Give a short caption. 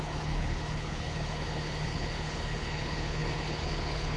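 American Standard Silver Series 2-ton, 14 SEER straight-cool central air conditioner condensing unit starting up.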